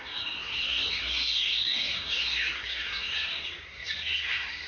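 A chorus of birds chirping, many quick high calls overlapping, loudest a little over a second in, over a faint steady low rumble of forest ambience.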